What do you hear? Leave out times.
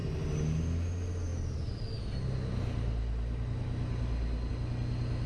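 Semi truck's diesel engine running under load, heard from inside the cab as the truck drives slowly through town.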